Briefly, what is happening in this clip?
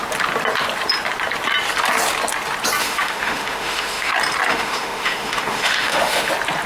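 Several dogs eating from their food bowls: irregular crunching and chewing throughout, with small clinks and knocks of the bowls.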